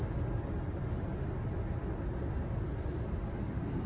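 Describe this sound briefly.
Road noise of a car driving at freeway speed, heard from inside the car: a steady low rumble of tyres and wind.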